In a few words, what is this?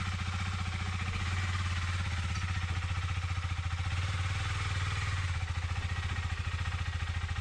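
motorcycle engine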